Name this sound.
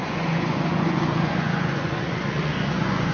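vehicle engine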